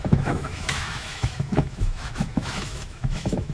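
Microfiber cloth wiping and rubbing the soaped leather web of a catcher's mitt: faint, irregular scuffing with scattered small knocks as the hands work the leather.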